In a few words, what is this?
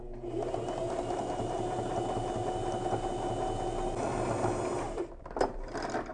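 sewing machine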